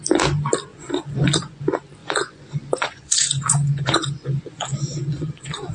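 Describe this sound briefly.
White slate pencils being bitten and chewed close to the microphone: a long string of sharp, irregular crunches with softer grinding chews between them.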